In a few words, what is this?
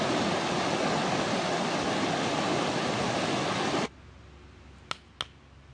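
creek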